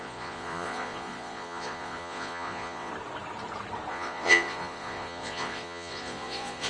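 Chicken samosas deep-frying in hot oil, golden and nearly done: a soft, steady sizzle and bubbling. A single sharp knock about four seconds in.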